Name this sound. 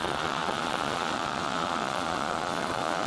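ocean waves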